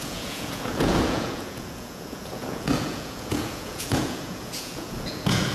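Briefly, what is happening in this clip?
Aikido partners being thrown onto tatami mats and taking breakfalls: a run of about seven thuds and slaps against the mat, each with a short echo.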